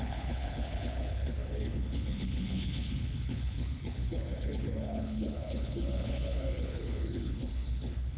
Ketagalan Boulevard, Taipei - against nuclear power
Rock band performing, Sony PCM D50 + Soundman OKM II